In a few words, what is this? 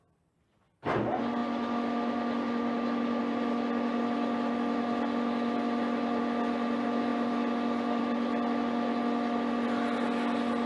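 lathe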